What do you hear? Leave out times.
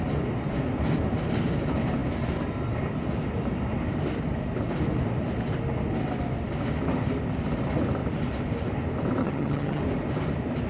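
Semboku Rapid Railway 7020-series electric train running at speed, heard from inside the leading car: a steady rolling rumble of wheels on rail with light clicks from rail joints.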